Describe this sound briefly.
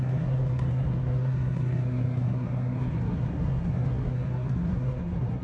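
ATV engine running under steady throttle.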